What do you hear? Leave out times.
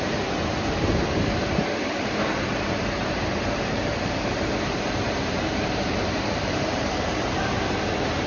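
Extrusion lamination line running: a steady machine drone of motors, rollers and blowers with a few faint steady tones.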